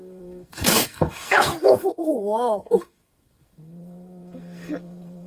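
A frightened cat growling low and steady, breaking off about half a second in into louder yowling that wavers up and down in pitch, then after a brief pause the low, steady growl starts again: a defensive, scared cat.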